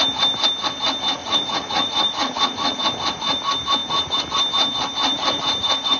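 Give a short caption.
Gear hobbing machine's toothed cutter cutting teeth into a metal gear blank, giving a fast, even rhythm of ringing metallic strikes as each cutter tooth bites.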